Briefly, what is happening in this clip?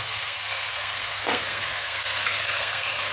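Sauce and ingredients sizzling in hot oil in a steel wok over a gas flame. The sizzle starts suddenly as the sauce hits the oil and keeps up a steady loud hiss, with the metal ladle now and then clinking and scraping against the wok.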